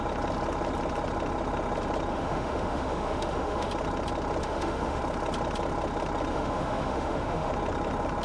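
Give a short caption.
Detroit Diesel Series 60 diesel engine of an MCI D4500 coach running steadily, its pitch and level unchanging, with a steady whine over the engine noise.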